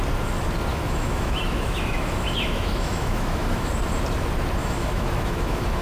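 Steady outdoor background noise, with a bird giving three short chirps about one and a half seconds in.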